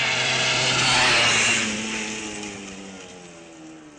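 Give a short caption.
Motorcycle engine approaching and accelerating hard, its pitch climbing and dropping back at three gear changes.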